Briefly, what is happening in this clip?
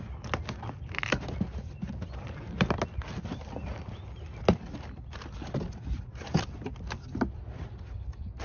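A cardboard box being opened by hand.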